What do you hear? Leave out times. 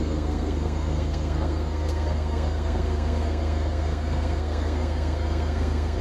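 A 1959 steel trawler's engine running steadily underway, a constant low drone with a steady hiss of water passing the hull.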